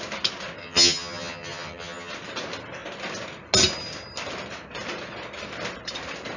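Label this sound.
angle grinder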